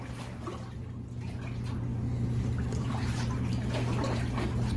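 Water sloshing and lightly splashing in a hot tub as people move about in it, with scattered small drips and splashes over a steady low hum.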